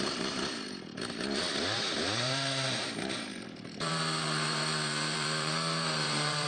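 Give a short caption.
Two-stroke chainsaw cutting into a log, held at high revs for long stretches with a few short dips in speed.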